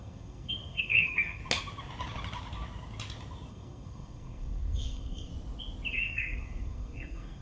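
Cape sparrows chirping in short runs of notes, once about half a second in and again in the second half, with a sharp click about one and a half seconds in.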